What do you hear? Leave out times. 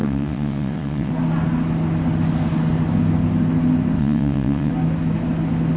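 A bus standing at idle, giving a steady low hum with a constant pitch.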